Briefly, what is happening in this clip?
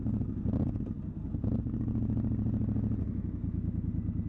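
Triumph Scrambler 1200 XC's 1200 cc parallel-twin engine on the move.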